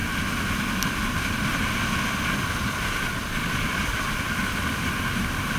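Steady, fairly faint rumble of a motor scooter on the move, wind buffeting the camera's microphone over the engine and road noise, with a faint tick about half a second in.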